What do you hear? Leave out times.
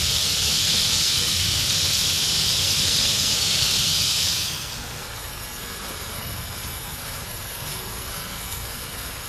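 LPG gas burners of a tractor-towed PTR 3800 flame weeder, burning with a loud, steady hiss over the low rumble of the tractor engine.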